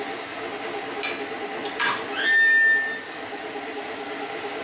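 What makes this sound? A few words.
desk lamp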